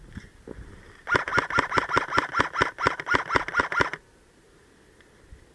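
Airsoft electric gun firing one full-auto burst of just under three seconds, about six or seven shots a second, starting about a second in and stopping abruptly.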